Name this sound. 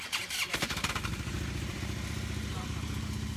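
motorcycle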